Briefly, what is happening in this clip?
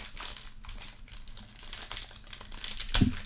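Foil wrapper of a 2020 Black Football trading-card pack crinkling and tearing as it is opened by hand.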